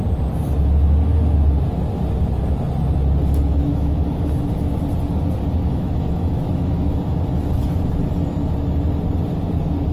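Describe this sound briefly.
Single-decker diesel bus running, heard from inside the passenger saloon: a steady engine and road rumble.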